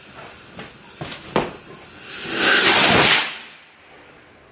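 A small consumer firework going off with a loud spraying hiss that swells up and dies away over about a second and a half, after a few sharp crackles.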